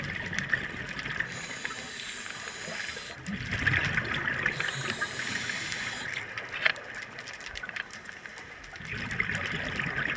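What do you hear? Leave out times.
Open-circuit scuba breathing heard underwater.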